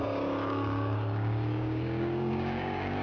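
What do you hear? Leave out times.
A single race car's engine lapping a short oval. The revs climb on the straights and drop off into the turns, over and over, so the engine note keeps sweeping up and falling back.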